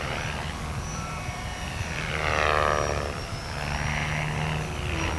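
Electric RC model airplane's motor and propeller whining as it flies by, swelling to its loudest about two and a half seconds in, with the pitch sweeping down as it passes.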